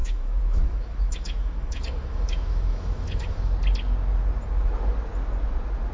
all the mornings of the ... - feb 12 2013 tue